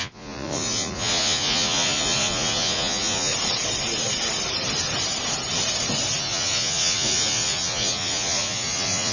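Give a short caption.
Steam hissing from the blue hand nozzle of a Scarpavapor No Limits shoe-cleaning steamer as it is played over a shoe.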